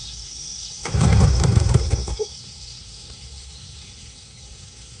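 One pull on the recoil starter cord of a Hangkai 12 hp two-stroke outboard: the engine cranks over with a short rattling rumble for about a second and a half, about a second in, and does not catch. Water from the cooling hose hisses steadily throughout.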